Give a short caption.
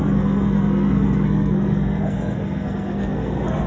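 A steady low machine hum over a low rumble.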